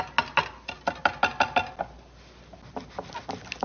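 Wire balloon whisk beating egg yolks in a stainless steel bowl: quick clicking strokes of the wires against the metal, about seven a second, going softer for the last second or so.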